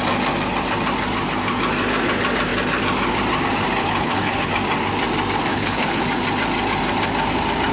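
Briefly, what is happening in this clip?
New Holland Fiat 480 tractor's three-cylinder diesel engine running steadily at about 1700 RPM, driving a thresher.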